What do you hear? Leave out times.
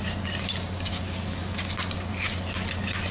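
Pizza cutter wheel rolling and pressing through a flour-tortilla quesadilla onto a paper plate: scattered crisp scrapes and clicks, stroke after stroke.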